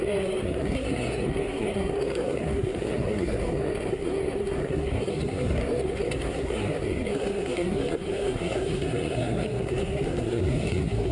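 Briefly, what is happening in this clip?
Drift trike coasting downhill: its plastic-sleeved rear wheels rolling and sliding on asphalt with a steady hum, mixed with wind buffeting the microphone.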